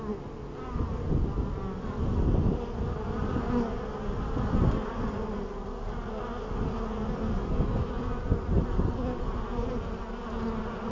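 Honeybees buzzing at a hive entrance: many bees in flight at once, with single bees passing close in wavering hums. This is the busy flight of spring foragers bringing in pollen. Bursts of low rumble come and go, making the loudest moments.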